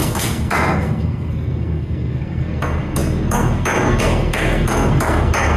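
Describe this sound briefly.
A hammer striking a hand-held fired clay brick to chip it to size: dozens of sharp taps in quick, irregular runs.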